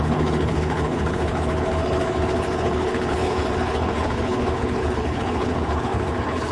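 Narrow-gauge diesel locomotive's engine running steadily under way, heard inside the driver's cab: a deep, even drone with a steady whine above it.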